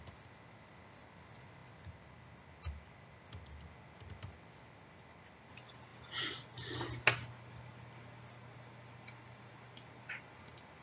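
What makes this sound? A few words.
computer keyboard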